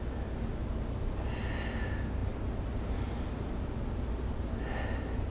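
A woman's paced breathing while she works through a core exercise: three soft breaths, one to two seconds apart, over a steady low room hum.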